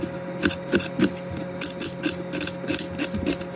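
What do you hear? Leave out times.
Kitchen knife chopping onion on a plastic cutting board.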